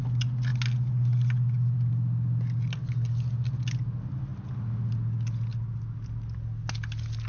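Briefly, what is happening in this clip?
Clicks and rattles in scattered clusters as ignition-coil connectors and the wiring harness are unclipped and handled by hand on the engine. A steady low hum runs underneath.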